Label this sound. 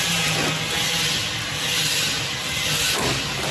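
chip bag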